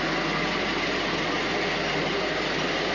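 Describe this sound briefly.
Ford Model T's four-cylinder engine idling steadily inside an enclosed cargo trailer.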